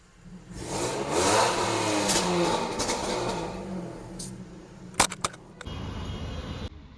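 Range Rover Sport SVR's supercharged V8 revved hard, the exhaust surging and falling away over about three seconds. A few sharp cracks follow about five seconds in.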